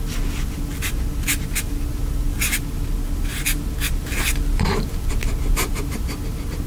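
Writing on paper: short scratchy pen strokes at irregular intervals, with a single thump about four and a half seconds in, over a faint steady hum.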